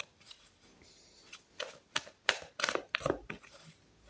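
Tarot cards being shuffled by hand: faint short snaps and rustles of card on card. They start about one and a half seconds in, after a near-silent pause.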